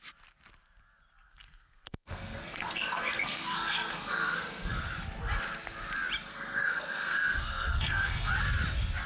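Birds calling over and over in a quick run of short, similar calls, two to three a second, starting abruptly about one and a half seconds in. Low rumbles on the microphone come in the middle and, louder, near the end.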